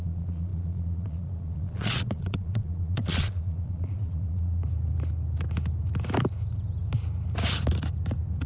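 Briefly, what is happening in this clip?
Low, steady rumble of an approaching diesel freight train's locomotives, not yet in sight, with a few sharp clicks scattered through it.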